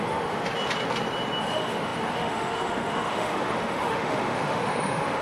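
City transit bus driving slowly past close by as it turns, over steady street-traffic noise. A thin high-pitched whine starts about half a second in and lasts nearly three seconds.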